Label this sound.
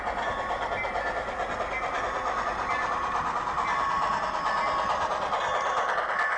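model train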